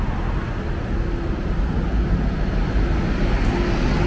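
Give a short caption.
Steady city road traffic: cars, motorbikes and buses passing on a busy multi-lane road, swelling louder as vehicles go by.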